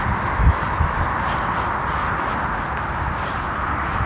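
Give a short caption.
Outdoor ambience with a steady hiss and irregular low thumps on the microphone of a handheld camera being carried on foot.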